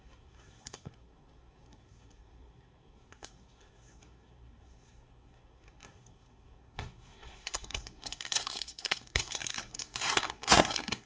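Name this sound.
card pack wrapper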